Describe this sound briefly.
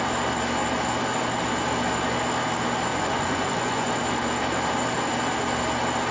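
Steady outdoor night ambience: an even hiss with a constant low hum beneath it and a steady high-pitched whine near the top, unchanging throughout.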